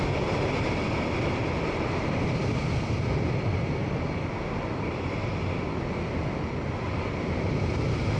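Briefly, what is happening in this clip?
Wind rushing over an action camera's microphone during a parachute descent under canopy, swelling and easing in slow waves.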